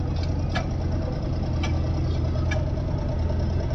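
Diesel engine of a backhoe loader or tractor running steadily, with a few sharp knocks about a second apart.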